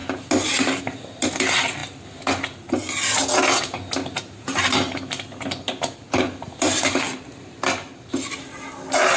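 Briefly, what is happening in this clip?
A metal spatula stirs thick spinach purée into a tomato-onion gravy in a kadai, scraping against the pan, over a faint sizzle.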